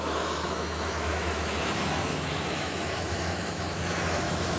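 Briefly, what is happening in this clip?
A handheld butane gas torch burns with a steady hiss as it heats a scooter crankcase's bearing housing, expanding the housing so the crankshaft bearing can drop in. Motorcycles and cars pass by several times, their engines swelling and fading, and there is a single sharp click late on.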